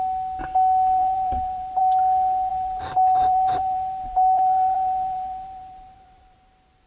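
Chevy Colorado ZR2's dashboard warning chime as the ignition is switched on: one steady tone struck five times, about a second and a quarter apart, fading away after the last. A few light clicks come between the chimes.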